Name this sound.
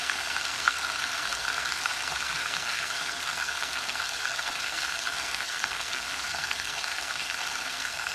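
frying fish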